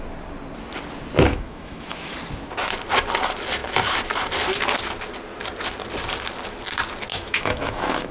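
Kitchen scissors snipping through a baked pizza's crust, crunching and crackling in two runs of cuts. Earlier, about a second in, a single thump as the wire air-fryer basket is set down on the counter.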